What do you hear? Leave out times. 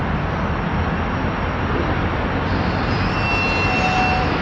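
Steady rumble of a Norfolk Southern SD70ACe diesel locomotive idling.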